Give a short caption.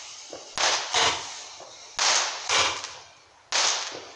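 Firework going off in a run of about fourteen sharp bangs at irregular intervals, each trailing off quickly in a short hiss.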